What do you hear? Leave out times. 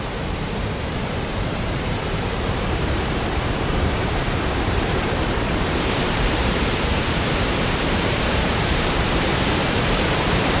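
Whitewater of a steep mountain river rushing and tumbling over boulders: a steady rush of water that grows gradually louder.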